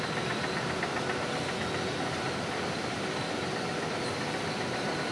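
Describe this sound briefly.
Steady drone of ship engines and machinery running, with several held tones over a constant rumble.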